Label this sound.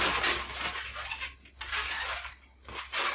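balloon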